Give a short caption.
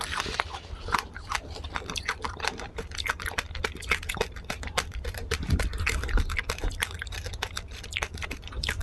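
Close-miked biting, crunching and chewing of a sprinkle-coated treat on a stick, wet mouth sounds mixed with dense irregular crackle.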